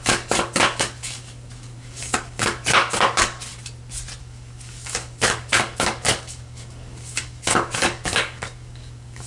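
A deck of oracle cards being shuffled by hand: four short runs of quick card flicks and taps, each lasting about a second, with pauses between them.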